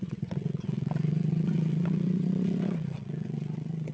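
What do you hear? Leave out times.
A small engine running close by, with rapid even firing pulses.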